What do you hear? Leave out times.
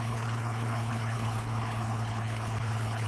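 Rolls-Royce Merlin 20 V12 aero engine on a ground-running stand, running at a steady idle with its three-bladed propeller turning, a loud, even drone with no change in speed.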